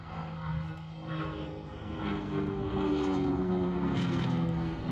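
GameBird GB1 aerobatic plane's six-cylinder Lycoming engine and propeller running at high power in flight. It grows louder over the first few seconds, then its pitch drops toward the end.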